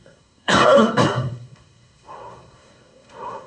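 A man coughing twice in quick succession about half a second in.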